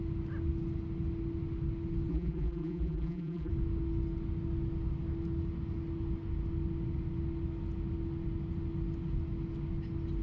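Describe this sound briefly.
Airliner cabin noise while the jet taxis on the ground: the engines at low power give a steady hum over a low rumble.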